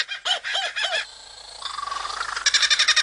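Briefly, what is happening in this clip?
Laughing kookaburra calls: a loud, fast, rhythmic cackling chatter of repeated notes.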